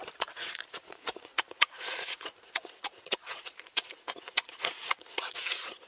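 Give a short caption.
Close-up eating sounds of a person sucking and chewing chicken feet: a rapid, irregular run of wet lip smacks and chewing clicks.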